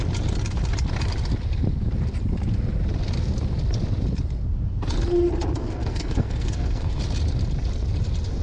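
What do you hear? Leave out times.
Downhill mountain bike riding fast over a rocky dirt trail: steady wind rumble on the body-worn action camera's microphone, with tyres crunching on gravel and the bike rattling over bumps.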